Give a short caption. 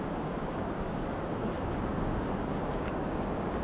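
Steady wash of sea surf and wind on an open beach, a continuous even noise with no distinct events.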